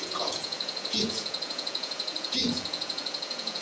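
Short, sharp shouted syllables through a microphone and loudspeaker, two of them about a second and a half apart, the second louder, over a faint steady electrical whine from the sound system.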